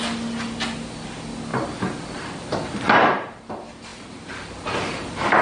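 Wooden 1x6 boards clattering and knocking as they are laid onto a wooden workbench frame and butted together, with light clatters and two sharp knocks, the louder about three seconds in and another near the end.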